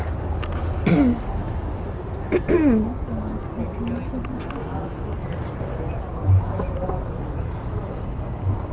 Florianópolis, SC, Brasil - School's Playground - Parquinho do Colégio
After appreciating various soundscapes on this site, we recorded the soundscape of our school's playground. The students remained silent for the first minute to record the sounds from this place and also external sounds. Then, the students started playing, recreating the sounds of children using the playground.
Depois de apreciar várias paisagens sonoras no site, gravamos a paisagem sonora do parquinho de nosso colégio. Os(as) alunos(as) permaneceram em silêncio durante o primeiro minuto para registrar os sons do ambiente e externos ao parquinho. Em seguida, os(as) estudantes começaram a brincar pelo parquinho, simulando este ambiente enquanto está sendo utilizado por crianças.